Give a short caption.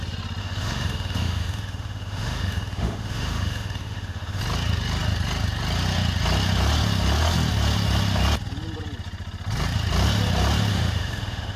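Motorcycle engine running at idle, growing louder several times as the throttle is opened.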